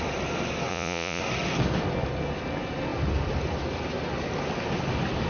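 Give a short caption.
Water churning and bubbling up in a rock pool: a steady rushing noise with a few low rumbles.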